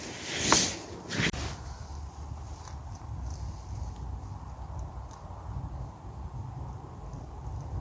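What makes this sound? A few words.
campfire stove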